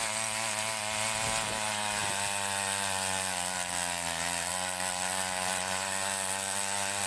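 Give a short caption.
Mini power weeder's small petrol engine running hard as its rotary tines churn soil.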